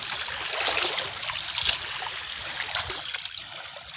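Water splashing and trickling at the shallow edge of a reservoir: small waves washing at the shore, and water pouring from cupped hands near the start, with a few brief surges of splashing.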